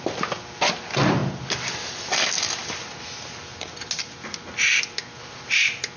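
Workshop handling noises: a string of clicks and knocks with a few heavier thumps early on, then two short hisses about a second apart past the middle.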